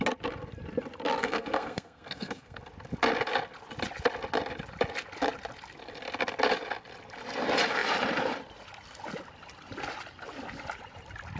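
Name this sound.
water splashing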